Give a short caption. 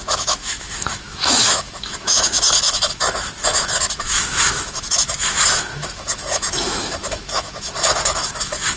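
Black marker pen scratching across paper in quick, irregular scribbling and hatching strokes.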